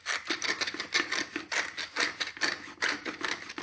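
Hand-twisted pepper mill grinding peppercorns: a quick, even run of gritty clicks, about five a second, that stops near the end.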